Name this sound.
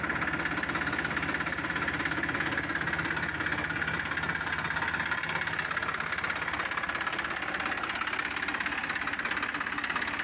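tractor engine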